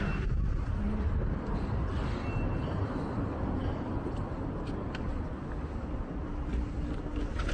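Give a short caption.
Outdoor street ambience: a steady low rumble of traffic.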